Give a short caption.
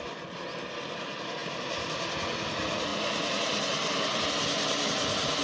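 Several flower-pot fountain fireworks burning together.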